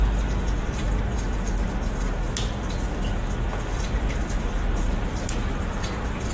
Berlin Bürknerstr., backyard window - melting snow, birds
melting snow, drips and drops, raptor (which one?) confuses crows and magpies.
15 December, 10:55